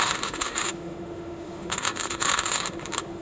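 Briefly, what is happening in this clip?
Small hard plastic building-block pieces clicking and clattering as they are handled, in bursts of rapid clicks separated by pauses. A steady low hum runs underneath.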